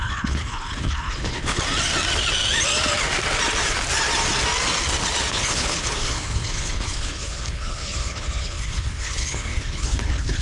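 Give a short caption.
Small RC crawler's electric motor and gears whining, rising and falling with the throttle as it climbs over a pile of logs.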